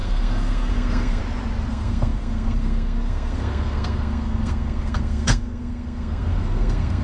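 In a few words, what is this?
truck engine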